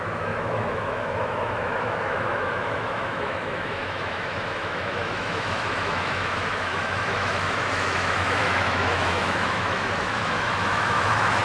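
Jet2 Boeing 757-200 on final approach with its gear down, its twin jet engines running as a steady low rumble and hiss that grow louder and brighter as it comes closer.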